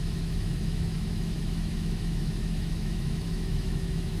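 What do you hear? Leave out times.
Steady low drone of a ship's engines and machinery, with an even hum. A couple of faint ticks come from the steel wire rope strands being worked in the vise.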